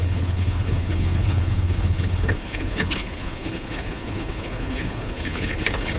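A steady low hum that stops suddenly about two seconds in, then faint, irregular ticks and clicks from a dormouse moving about on the wooden sill right at the trail camera, over a steady hiss.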